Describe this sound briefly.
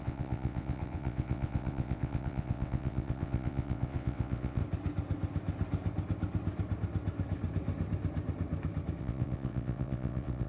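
Single-cylinder diesel engine of a three-wheeled công nông farm vehicle chugging steadily in a fast, even rhythm as it hauls a load of bricks.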